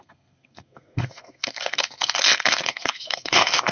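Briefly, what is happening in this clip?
A foil-wrapped 2013-14 Panini Elite basketball card pack being torn open and crinkled by hand.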